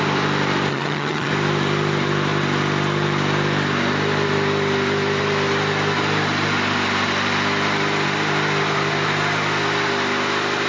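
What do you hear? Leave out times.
2008 Kawasaki ZX-6R's 599 cc inline-four engine idling steadily through its Yoshimura aftermarket exhaust.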